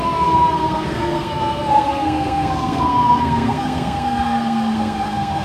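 Siemens C651 metro train's traction motors whining with several tones that fall steadily in pitch as the train slows, over a steady rumble of wheels on rail heard from inside the carriage.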